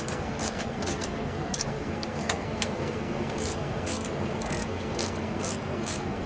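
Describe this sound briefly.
Hand ratchet tightening carburetor mounting bolts into a plastic intake.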